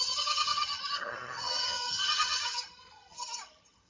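Goats bleating, several quavering calls overlapping, with a deeper call about a second in and a short call near the end.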